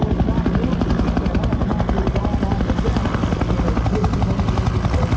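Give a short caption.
Bell UH-1 Huey helicopter running, its two-blade main rotor beating at a steady rapid rate over the turbine as it flies low past and settles to a hover just above the runway.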